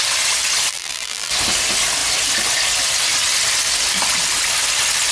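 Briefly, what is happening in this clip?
Chicken pieces deep-frying in hot oil, a steady crackling sizzle, with a few light knocks of metal tongs against the pot as the pieces are turned and lifted out.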